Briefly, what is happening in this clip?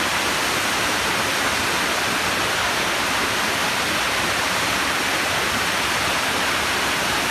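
Munising Falls and its rocky creek.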